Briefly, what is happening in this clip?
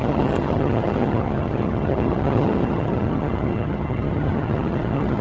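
A-4N Skyhawk's J52 turbojet engine running: a steady rushing jet noise with faint high whining tones.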